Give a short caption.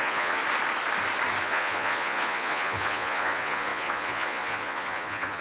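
Audience applauding steadily after an award acceptance speech.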